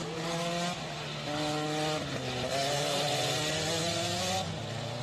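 Several autocross buggy engines racing at once, each revving up in pitch and dropping sharply at gear changes about every one to two seconds.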